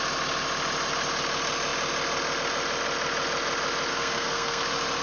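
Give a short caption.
Toyota turbo diesel engine idling steadily soon after a cold start, with its diesel sound.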